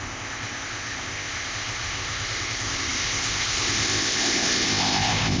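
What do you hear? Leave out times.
Diesel freight locomotive approaching and passing beneath.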